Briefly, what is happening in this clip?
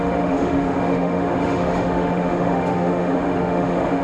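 A Shinano Railway 115-series electric train making a steady low hum over a broad rumbling noise, with no squeal or rise and fall.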